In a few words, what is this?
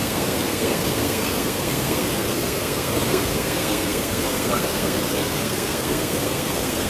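stream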